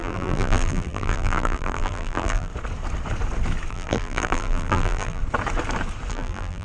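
Mountain bike descending a dirt singletrack, heard from a camera on the bike or rider: wind rumbling on the microphone and tyres rolling, with frequent clicks and knocks as the bike rattles over bumps.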